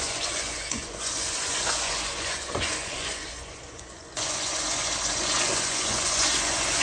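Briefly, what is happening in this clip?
Tomato and spice masala frying in oil in a metal pot, sizzling while a slotted metal spatula stirs it, with a few clinks of the spatula against the pot.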